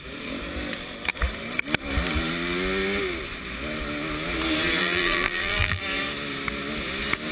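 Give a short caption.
Motocross bike engine racing, its revs rising and dropping again and again as the rider works the throttle. Wind noise and scattered knocks come through the helmet-mounted camera.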